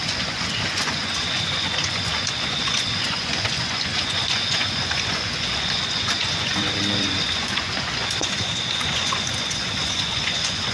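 Wood campfire burning with constant crackling and many small pops, and one sharp, louder pop about three quarters of the way through.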